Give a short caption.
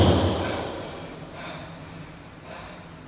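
A few heavy thuds in quick succession.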